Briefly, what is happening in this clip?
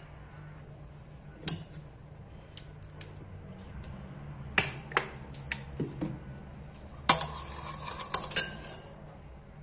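Metal spoon clinking and scraping against a glass bowl as spoonfuls of yogurt and ginger-garlic paste go in: scattered sharp clinks.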